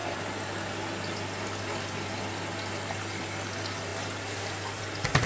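Hoover AC158 Classica 1000 front-loading washing machine taking in water for a rinse: a steady rush of water with a low hum. Near the end, a quick cluster of loud knocks.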